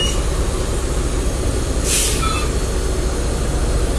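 Diesel engine of a large bus running with a steady low rumble. About two seconds in there is a short burst of hissing air, like the air brakes releasing.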